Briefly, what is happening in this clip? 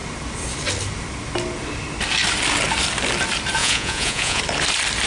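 Sliced green onions are added to a stainless steel bowl of chili-marinated pork and mixed in by a gloved hand, making a dense, wet, crackly sound of many small noises.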